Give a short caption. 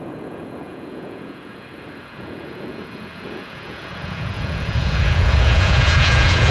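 Boeing 787 Dreamliner's jet engines at take-off power as the airliner climbs out and passes.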